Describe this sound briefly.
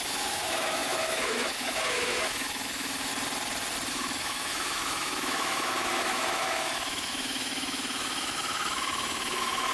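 Cordless drill driving a 1¼-inch hole saw through the double-layer sheet-metal lid of a steel ammo can: a steady run with a high squeal of the saw teeth cutting metal. This is the cut through the top layer of the lid.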